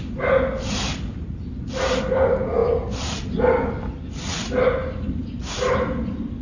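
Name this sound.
broom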